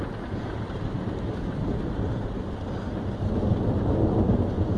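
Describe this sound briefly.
Thunder rumbling over steady heavy rain.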